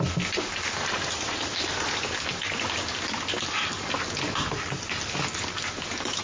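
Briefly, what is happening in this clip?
Several Sphynx kittens eating wet cat food from steel bowls.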